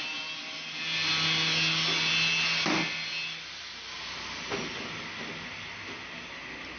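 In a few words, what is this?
hammer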